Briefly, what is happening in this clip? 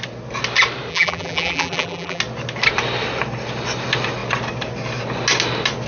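Hard plastic parts of a 1983 G.I. Joe Skystriker toy jet clicking and tapping as the landing-gear wheels are lined up and pressed into holes in the fuselage half: irregular small clicks and knocks, some sharper than others.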